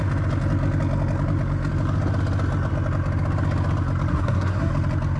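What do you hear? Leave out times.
Outboard motor of a small fishing boat running steadily, an even low hum that holds the same speed throughout.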